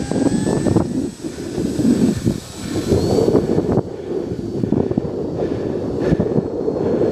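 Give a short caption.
Electric RC model plane (a Dynam Beaver) flying overhead.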